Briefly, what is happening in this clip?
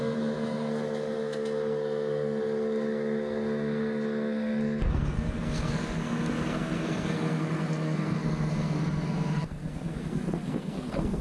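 Outboard motorboat engine running on a river, with a steady note that slowly sinks in pitch as a boat passes.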